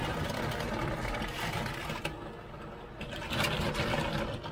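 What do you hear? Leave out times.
Kubota MX5400 tractor's diesel engine running under load while its rear blade scrapes and pushes snow. The scraping comes in several surges that swell and ease.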